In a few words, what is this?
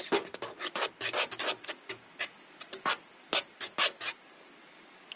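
knife scraping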